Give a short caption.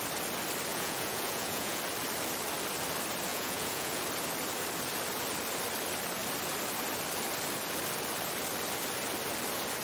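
Steady, loud rushing wind noise from the airflow over a camera mounted on the outside of a tow plane in flight, an even roar without any distinct engine note or change.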